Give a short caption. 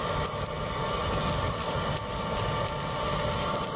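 A steady mechanical hum with a held whine, over a fluctuating low rumble of wind on the microphone.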